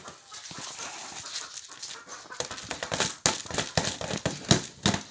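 Rice grains poured and tipped off a tray into a stone mortar: a hissing, rattling pour that grows busier and louder about halfway through.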